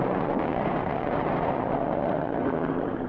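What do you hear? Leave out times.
A passing motor vehicle.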